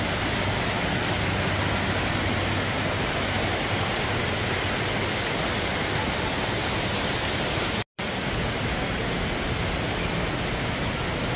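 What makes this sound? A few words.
waterfall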